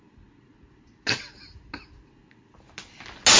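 Soft room noise with a few faint clicks and rustles and one sharper short sound about a second in. Near the end a loud burst of static hiss cuts in and stops abruptly.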